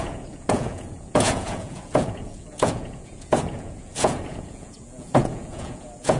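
Repeated heavy blows of a hand tool on the old wooden roof framing being knocked apart, about three blows every two seconds with a short pause in the middle, each hit ringing briefly.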